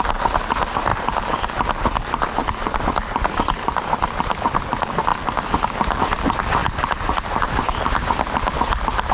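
A horse's hooves striking asphalt in a quick, even clip-clop as it moves along at a steady gait.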